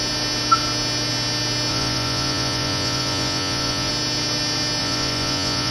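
Steady electrical mains hum made of many even, constant tones, with one short faint blip about half a second in.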